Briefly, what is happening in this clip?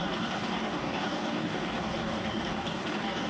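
A steady mechanical running sound, like an engine idling, with a low hum under a wide rushing noise.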